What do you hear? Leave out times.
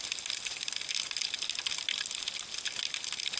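Steady underwater crackling: countless tiny clicks and snaps, thin and high, with no deep sound under them.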